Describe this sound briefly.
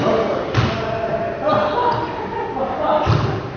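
A few sharp, irregularly spaced knocks of a squash ball against the court floor or walls, echoing in the enclosed court, with indistinct voices in the background.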